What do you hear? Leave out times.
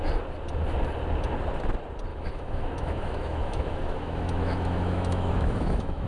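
Motorcycle engine running steadily while riding, with wind rushing over the microphone.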